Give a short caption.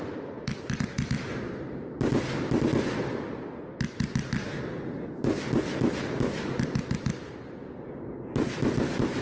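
A 309-shot consumer firework cake firing.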